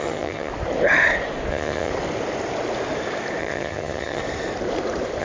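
Sea surf washing steadily around the shore rocks, with one brief louder sound about half a second in.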